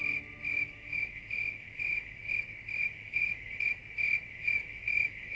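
A cricket chirping steadily, a high trill with about two louder chirps a second.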